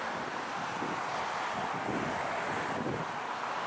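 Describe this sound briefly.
Highway traffic running past, vehicles' engines and tyres, with gusts of wind buffeting the microphone.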